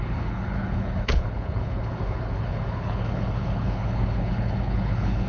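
A vehicle engine running with a steady low hum, and a single sharp clack about a second in.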